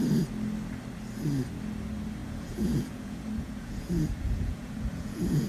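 Sleeping beagle snoring: five short snores at an even pace, about one every second and a half.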